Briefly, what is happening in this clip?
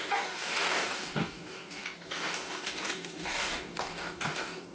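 A metal spoon scrapes and clinks against a stainless steel perforated bowl while stirring a soft mashed eggplant mixture.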